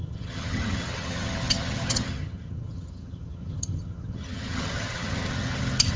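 Metal forks clinking sharply a few times against a metal tray and pot while spaghetti is lifted and layered into the pot, with two stretches of soft rustling noise over a steady low hum.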